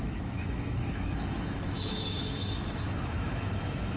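Steady low outdoor background rumble, with a small bird calling a quick run of high chirps between about one and three seconds in.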